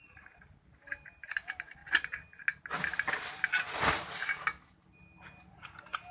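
Metal parts of a small two-stroke brush cutter engine clicking and clinking as they are handled, with a denser scraping rasp about two and a half to four and a half seconds in while the muffler is worked loose from the cylinder and pulled off.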